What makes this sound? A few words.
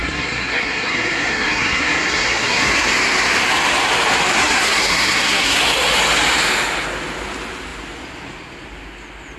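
siren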